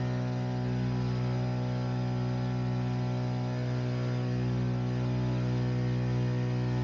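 Electric push propeller of an Archaeopteryx hang glider running steadily while climbing after take-off: a constant low drone with a stack of even tones above it, over a rush of air noise.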